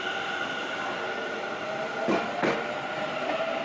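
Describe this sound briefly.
Tobu Railway electric commuter train pulling out of the station.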